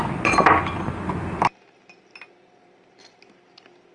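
Dishes clinking: three sharp clinks in the first second or so. Then the sound cuts off abruptly, leaving only a few faint ticks.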